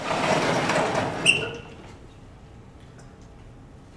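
A vertical sliding chalkboard panel being pushed up along its frame: a noisy slide lasting about a second and a half that ends in a sharp knock as the panel stops.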